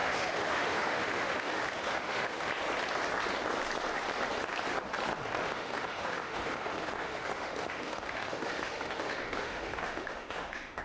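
Audience applauding, a dense spread of many hands clapping, easing off near the end.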